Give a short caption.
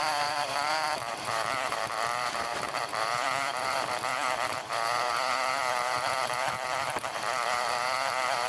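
Off-road motorcycle engine and riding noise sped up fivefold, so the engine becomes a high, warbling buzz that keeps rising and falling in pitch.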